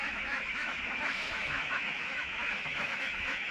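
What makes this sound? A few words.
duck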